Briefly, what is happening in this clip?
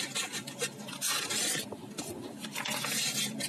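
Paper pages of a paperback book being turned and flipped by hand: soft rustling with a few sharp flaps early on.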